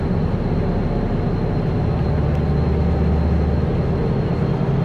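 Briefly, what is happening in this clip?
Route bus heard from inside the cabin while running, its diesel engine note changing pitch in steps several times as it accelerates and shifts gear.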